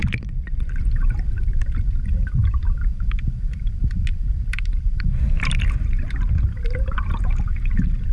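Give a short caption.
Water rushing and gurgling past a camera held underwater beside a paddled kayak, heard muffled as a steady low rumble.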